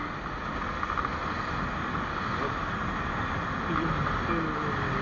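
A motorcycle riding along a road: steady wind rush on the microphone and road noise, with the engine faint underneath. A short horn beep ends right at the start.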